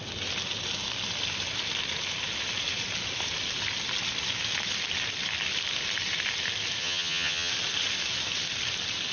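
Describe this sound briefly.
Chunks of meat frying in hot fat in a steel sac pan over a wood fire.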